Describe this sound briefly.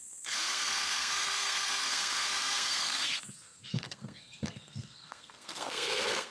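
Cordless drill winding down a caravan's stabilizer leg through a long extension bar: the motor whines steadily in three runs with short stops.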